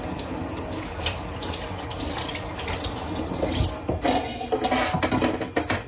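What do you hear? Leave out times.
Kitchen tap running into a stainless steel sink while dishes are washed by hand.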